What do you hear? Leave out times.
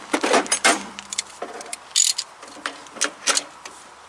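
Steel hand tools clinking and knocking.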